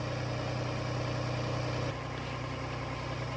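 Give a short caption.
Land Rover Discovery 3's TDV6 V6 diesel engine idling steadily on fresh oil, with no rattle to be heard.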